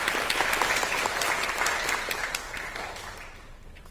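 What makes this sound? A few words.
audience applause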